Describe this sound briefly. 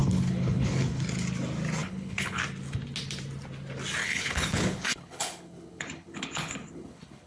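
Metal parts of an old generator being handled on a workbench.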